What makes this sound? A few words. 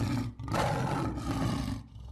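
frog, lion, budgerigar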